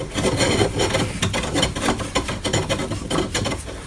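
Threaded end-stop bar scraping and clicking as it is slid into its socket in a benchtop metal bandsaw's base, a run of irregular rubbing scrapes that fades toward the end.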